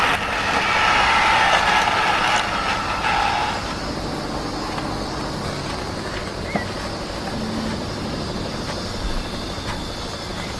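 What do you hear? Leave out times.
Electric hand mixer beating cream cheese in a stainless steel bowl.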